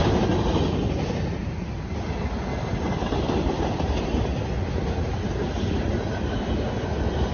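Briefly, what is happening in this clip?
Freight cars of a long train rolling past: a steady rumble with clickety-clack of steel wheels over the rail joints.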